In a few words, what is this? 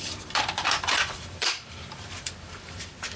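tool handling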